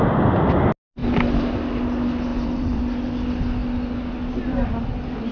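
Loud steady rushing of a mountain stream, broken by a brief dropout just over half a second in. After the dropout a quieter, steady rushing hiss continues with a low steady hum under it.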